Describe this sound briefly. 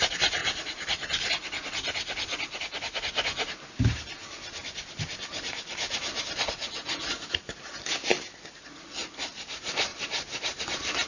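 A grooved wooden burnisher rubbed back and forth along the edge of a leather strap: a steady, faint rasping friction that rounds off and smooths the edge.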